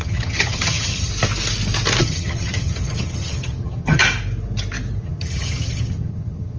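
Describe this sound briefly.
Crinkling and rustling as seasoning is handled and sprinkled over a raw chicken, with many small irregular clicks.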